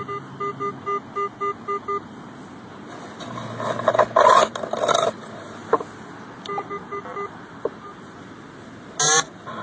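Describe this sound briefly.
Metal detector beeping in quick runs of short, evenly spaced tones while soil is dug and scraped out of a hole in turf.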